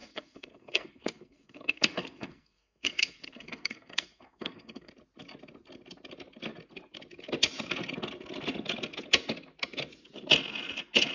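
Irregular small clicks, taps and rattles of 3D-printed plastic parts being handled and fitted together: gears and side walls of a gearbox pressed into place by hand, busier in the second half.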